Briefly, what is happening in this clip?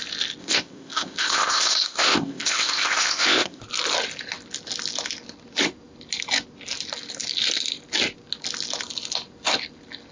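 Glossy slime being mixed and pressed by hand, with add-ins worked in. It makes irregular sharp sticky pops and clicks and bursts of crackly crunching.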